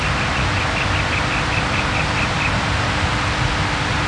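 A bird calling a quick run of about a dozen short, high notes, roughly five a second, which stops well before the end, over a steady outdoor background hiss.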